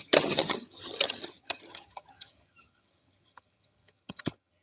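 Handling noise from a cracked smartphone being turned over and worked in the hands: a scraping rustle in the first second and a half, then a few sharp clicks and taps.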